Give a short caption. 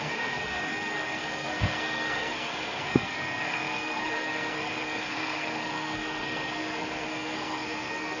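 Filter Queen canister vacuum cleaner running steadily, an even motor drone with a steady high whine over it, and a couple of sharp knocks as the hose nozzle bumps about.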